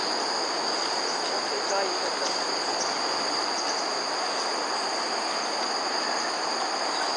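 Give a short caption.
Steady insect chorus of several even, high-pitched tones over a continuous wash of background noise.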